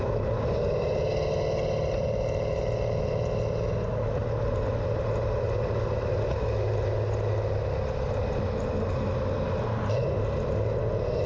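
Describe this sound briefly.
Cammed Camaro SS V8 through an MBRP exhaust, heard from outside at the rear of the car, pulling hard at highway speed.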